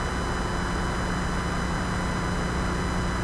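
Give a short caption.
Steady low hiss with a faint electrical hum and thin high whines: the recording's background noise, with no one speaking.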